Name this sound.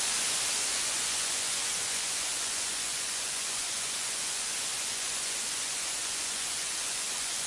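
static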